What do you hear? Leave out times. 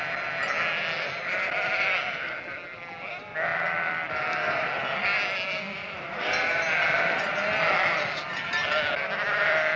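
A flock of sheep bleating, with many calls overlapping one another throughout.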